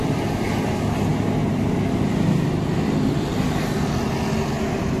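Motorcycle being ridden along a road: steady engine hum under continuous wind and road noise.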